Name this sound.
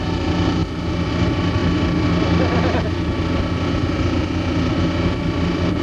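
engine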